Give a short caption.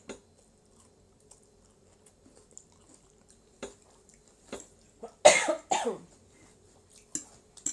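Close-up eating sounds of instant fried noodles: chewing, small slurps and the tick of a fork and chopsticks against plates, scattered through.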